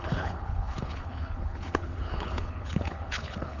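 Footsteps on a stone-paver path: irregular light steps over a steady low rumble.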